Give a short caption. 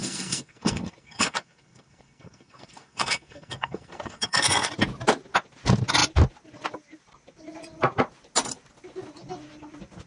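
Dishes, glasses and cutlery clinking and knocking as they are handled in an open dishwasher's racks: many short separate clatters.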